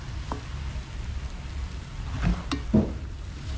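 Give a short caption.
Chowmein frying in a pot over a fire: a steady sizzle as it is stirred.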